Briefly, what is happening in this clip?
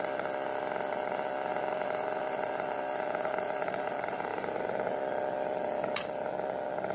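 Two-stroke chainsaw idling steadily.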